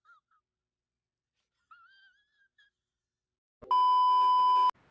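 A loud, steady one-second test-pattern bleep tone at about 1 kHz, starting a little before four seconds in and cutting off sharply. About two seconds in there is a faint, wavering high whine.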